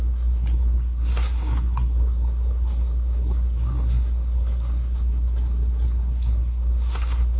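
Biting into and chewing boiled corn on the cob, with short crisp bites about a second in and again near the end, over a steady low hum.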